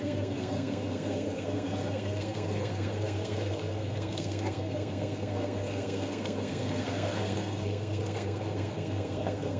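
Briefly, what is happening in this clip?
Wet clothes being lifted, squeezed and dunked in a plastic tub of rinse water.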